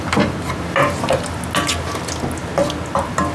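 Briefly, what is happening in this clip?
Wooden spoon stirring thick, chunky tomato sauce in a stainless steel saucepan.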